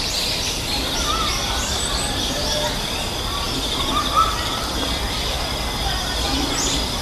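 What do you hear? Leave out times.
Outdoor woodland ambience.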